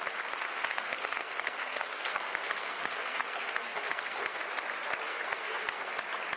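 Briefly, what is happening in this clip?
Audience applauding.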